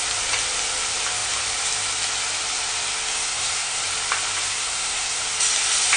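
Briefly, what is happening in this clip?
Chopped onions and curry leaves sizzling in hot oil in a nonstick frying pan as ginger-garlic paste is stirred in, with a wooden spatula scraping and tapping against the pan.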